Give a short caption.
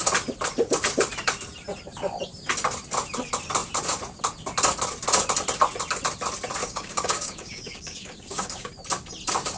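Chickens in a pen: dense, irregular ticking of a rooster's beak pecking feed from a shallow metal tray.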